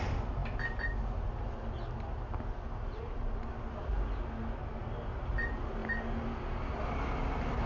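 ATM keypad beeping as keys are pressed to enter a one-time passcode: short high beeps, two in quick succession about a second in and two more about five and a half seconds in, over a steady low rumble.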